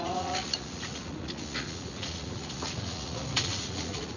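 Ramen stall kitchen sounds: scattered clinks and knocks of bowls and utensils over a steady sizzling hiss.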